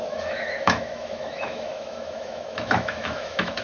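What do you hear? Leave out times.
Wooden pestle pounding and crushing Ferrero Rondnoir chocolate pralines in a bamboo mortar: irregular knocks and crunches, over a steady hum.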